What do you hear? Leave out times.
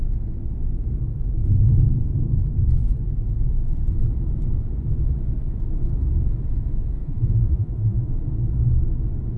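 Steady low road and engine rumble of a car driving along a highway, heard from inside the cabin.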